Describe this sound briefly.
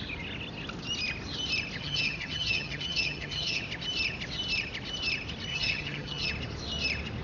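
Small birds chirping over a steady background.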